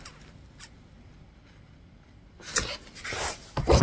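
A couple of seconds of near silence, then stiff cross-stitch fabric rustling and crackling as it is handled, ending in a single loud thump.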